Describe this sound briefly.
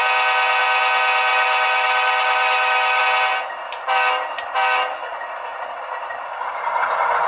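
Sound-equipped HO-scale CSX Dash 8-40B model locomotive's DCC decoder sounding a diesel air horn through its small onboard speaker.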